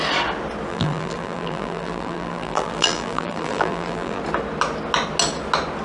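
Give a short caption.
Spoon and cutlery clinking and scraping against a bowl while mixing rice.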